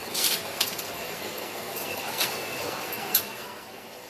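Busy hawker-centre din: a steady wash of crowd chatter and kitchen noise, with a few sharp clinks and knocks of utensils.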